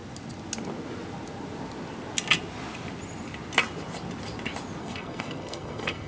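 Scattered small clicks and taps of a screwdriver fitting into and turning a heatsink screw on the back of a graphics card. The loudest are a pair a little over two seconds in and one near four seconds, with a run of lighter ticks near the end.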